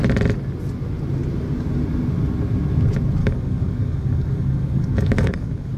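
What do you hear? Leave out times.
A car driving, heard from inside the cabin: a steady low rumble of engine and tyres on the road.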